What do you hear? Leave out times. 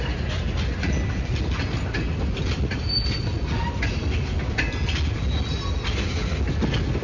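Freight train of gondola cars rolling past close by.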